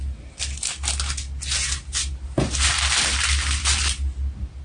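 Small clear plastic bags of diamond-painting drills crinkling as they are handled: a few short crackles, then a longer stretch of rustling about two and a half seconds in.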